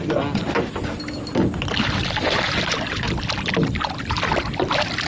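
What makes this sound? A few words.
fish splashing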